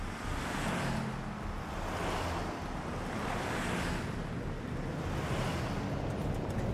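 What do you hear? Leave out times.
Pickup trucks driving on a dirt road: a steady low engine hum under tyre and gravel hiss that swells and fades several times as they pass.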